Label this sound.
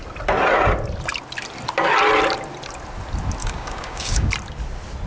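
water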